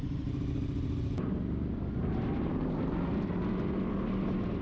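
Several motorcycle engines running at low speed as the bikes pull away, a steady low rumble. About a second and a half in the sound changes abruptly to motorcycles riding along a street.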